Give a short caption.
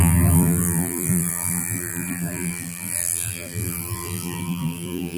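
Road traffic on a wet street.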